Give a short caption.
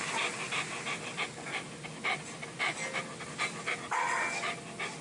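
Small dog panting with its mouth open.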